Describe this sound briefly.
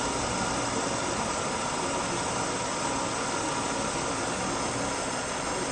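Mercedes-Benz W124's M103 straight-six idling steadily while its mixture duty cycle is being measured.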